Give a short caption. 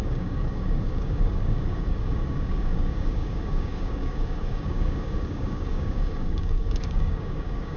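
Car driving, heard from inside the cabin: a steady low rumble of tyre, road and engine noise.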